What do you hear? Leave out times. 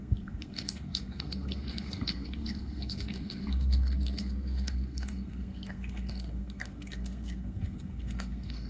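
A cat licking paste treat from a squeeze tube: faint, quick, irregular wet clicks and smacks of its tongue.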